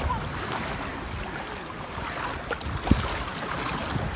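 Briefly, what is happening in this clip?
Small sea waves washing and lapping.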